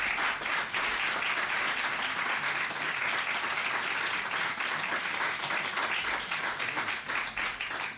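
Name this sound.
applause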